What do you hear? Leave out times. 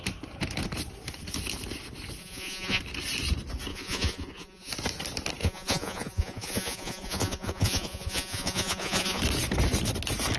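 Paper record sleeves and cardboard packaging rustling and crinkling as they are handled.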